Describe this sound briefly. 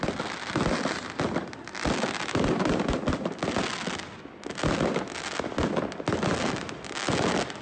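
Many aerial fireworks going off at once: a near-continuous barrage of overlapping bangs and crackles, with only brief lulls.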